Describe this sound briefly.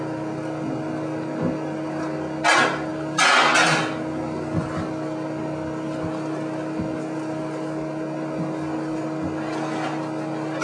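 Cooking noises at an electric stove: a few short scrapes and clatters of cookware.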